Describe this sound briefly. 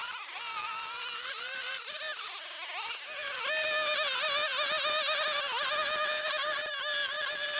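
Gas-powered string trimmer running at high speed while cutting tall, thick grass, its whine wavering up and down in pitch as the line meets the grass. The sound breaks off and jumps abruptly a few times.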